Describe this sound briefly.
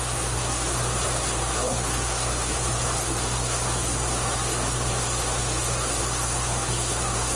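Steady rush of water running into a fish tote from its return pipe, over a constant low hum of running equipment.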